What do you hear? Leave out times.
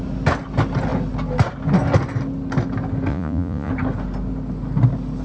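JCB backhoe loader's diesel engine running steadily, its pitch wavering slightly as the backhoe arm works. Repeated knocks and clanks of the steel bucket on river rocks and gravel.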